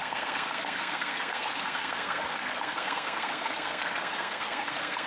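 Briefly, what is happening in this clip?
Steady rush and trickle of a forest stream running over rocks.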